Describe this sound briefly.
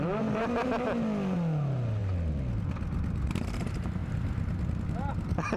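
Motorcycle engines running steadily.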